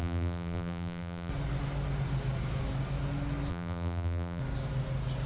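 Insects droning steadily at a high pitch, over a constant low hum.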